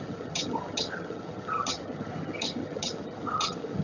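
Computer mouse clicking: about eight short, sharp clicks at uneven intervals.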